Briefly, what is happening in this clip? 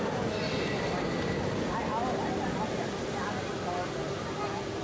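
Roller coaster train running along its track after passing close by, a steady rumble and clatter that slowly fades, with the voices of a crowd around it.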